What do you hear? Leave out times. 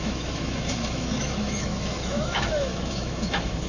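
Truck engine running steadily.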